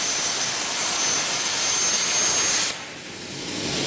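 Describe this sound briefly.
CNC plasma torch cutting a steel workpiece: a loud, steady hiss of the plasma arc with a high whistle that slowly rises in pitch.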